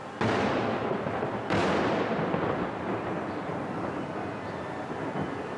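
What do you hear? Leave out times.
Aerial fireworks shells bursting.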